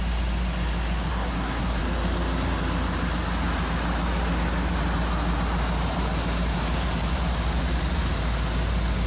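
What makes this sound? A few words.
truck engine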